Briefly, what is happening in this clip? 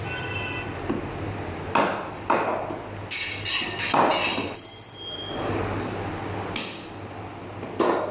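Heavy meat cleaver chopping mutton on a wooden chopping block: about ten sharp chops at uneven intervals.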